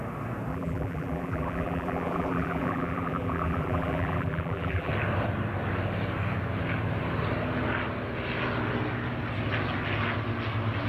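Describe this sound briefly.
A formation of Spitfire fighters flying overhead, their V12 piston engines and propellers making a steady, loud, multi-engine drone whose pitch falls as the formation passes over. After a sudden cut, a single Spitfire's engine is heard passing close.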